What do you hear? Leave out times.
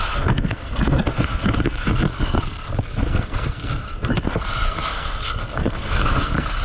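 Atomic alpine skis carving and scraping down a hard-packed groomed piste, edges hissing and chattering on the snow, the hiss swelling and fading with each turn. Wind buffets the microphone throughout.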